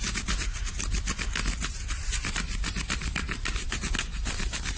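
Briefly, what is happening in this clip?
Wax crayon rubbed in quick back-and-forth strokes over paper laid on a textured plastic rubbing plate, a dense scratchy rubbing.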